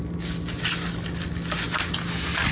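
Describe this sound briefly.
Small bubble-wrap mailer being cut open with scissors and unfolded by hand: crinkling and crackling of the plastic.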